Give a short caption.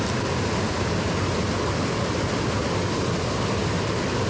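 Small rocky creek rushing over stones in a riffle: a steady, even wash of water.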